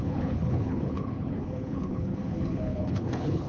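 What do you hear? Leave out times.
A Berlin U-Bahn train pulls into an underground station.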